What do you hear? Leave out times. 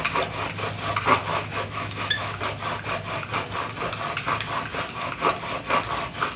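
Bow drill: a wooden spindle spun back and forth by a bow, grinding in a wooden hearth board to make fire by friction.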